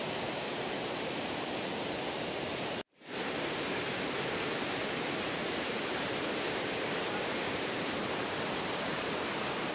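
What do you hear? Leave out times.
A river rushing steadily over a rocky bed, a constant even roar of water.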